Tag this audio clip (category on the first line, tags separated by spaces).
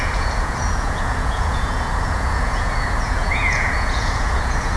Soundscapes > Nature
raspberry-pi natural-soundscape nature field-recording alice-holt-forest phenological-recording meadow